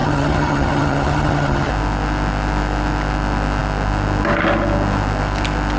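Steady low electrical hum under quiet room tone, with one short scuffing noise about four seconds in.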